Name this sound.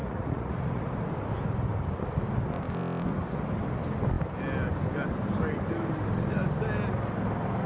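siren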